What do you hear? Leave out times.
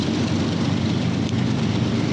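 Freight train of autorack cars rolling past close by.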